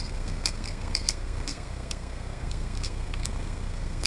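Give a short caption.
Small precision screwdriver working the screws out of the plastic back of a GU10 LED lamp: faint, irregular little clicks and scrapes of the metal tip on the screw heads.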